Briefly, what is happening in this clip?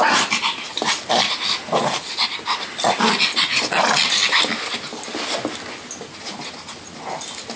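Two small dogs play-fighting.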